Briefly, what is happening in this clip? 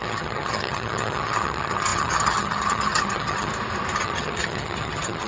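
HO scale model freight cars rolling past on the track.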